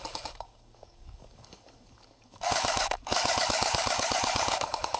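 AK-style airsoft rifle firing full-auto, a rapid even stream of shots over a steady motor whine. It starts about two and a half seconds in, breaks off for a moment, then runs on.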